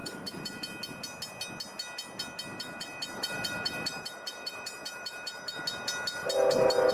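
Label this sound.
train horn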